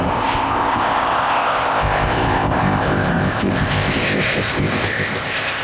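Boeing 747-8F's GEnx jet engines running at taxi power as the freighter rolls slowly past, a steady rushing engine noise that swells a little midway and eases near the end. Gusts of wind buffet the microphone underneath.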